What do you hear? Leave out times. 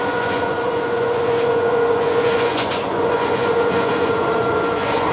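Electric tram running along its rails, heard from on board: wheel and track rumble under a steady electric motor whine that slowly drops in pitch as the tram slows.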